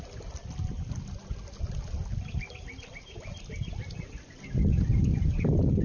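Wind buffeting an open-air microphone as a low, uneven rumble that swells into loud gusts near the end, with a run of short, high bird chirps from about halfway through.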